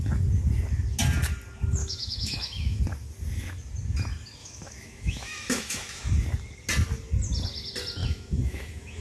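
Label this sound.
footsteps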